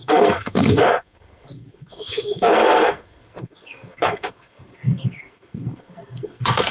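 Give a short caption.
Scattered faint handling noises over open video-call microphones.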